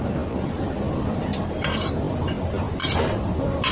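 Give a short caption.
Metal fork clinking and scraping against a plate while picking up noodles.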